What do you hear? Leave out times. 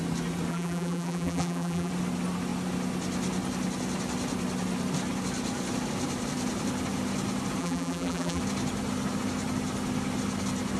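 Engine-driven grain-handling machinery running steadily while canola is unloaded through a drive-over hopper conveyor into a 13-inch auger. The engine hum is constant, with a brief dip in pitch a few times.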